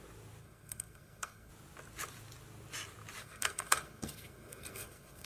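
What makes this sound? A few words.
paper handling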